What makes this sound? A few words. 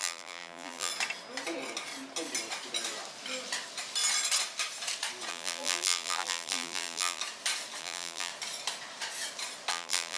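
cutlery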